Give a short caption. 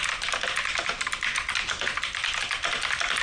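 Typing on a computer keyboard.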